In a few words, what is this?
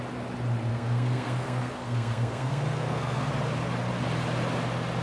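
jet ski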